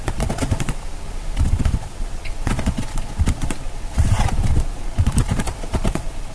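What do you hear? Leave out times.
Typing on a computer keyboard.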